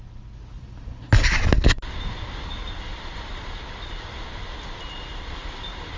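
A short cluster of loud knocks and rubbing, about one and a half seconds in, then a steady hiss of light rain falling on the pond.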